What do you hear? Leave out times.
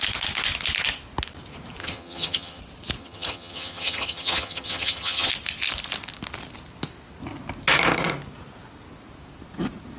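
A Posca paint marker being handled and primed.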